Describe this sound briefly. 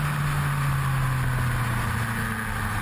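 Motorcycle engine running under way, heard from the bike's fairing with steady wind rush.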